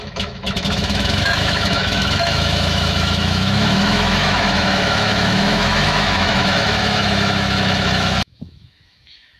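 Cold start of an Invacar Model 70's Steyr-Puch air-cooled flat-twin engine: a few cranking strokes, catching about half a second in and then running steadily. It cuts off abruptly near the end.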